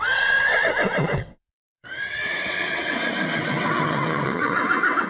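A horse whinnying twice: a short call with a rising, then wavering, pitch, and after a brief pause a longer call of about three and a half seconds.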